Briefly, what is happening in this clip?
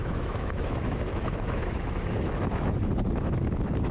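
Wind buffeting the microphone of a mountain bike speeding downhill, mixed with the tyres rumbling over loose, rocky dirt and occasional sharp knocks and rattles from the bike.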